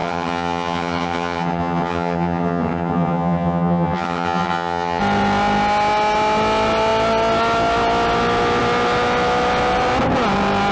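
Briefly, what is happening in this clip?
Subaru BRZ's 2.0-litre flat-four racing engine heard from inside the cabin under hard acceleration, its pitch climbing steadily through the gears.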